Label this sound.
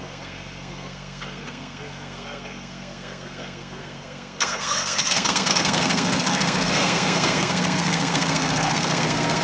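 tractor engine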